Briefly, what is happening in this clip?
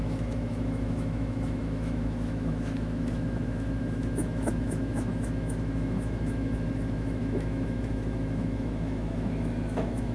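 A steady machine hum made of several low, fixed tones.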